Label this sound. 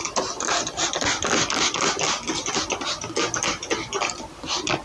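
clicking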